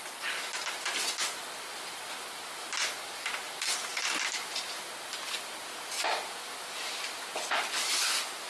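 Irregular small clicks and taps of hands handling a metal-bodied rechargeable LED camping lantern and threading a cord loop through its plastic end cap, with a few duller knocks as the lantern meets the table near the end.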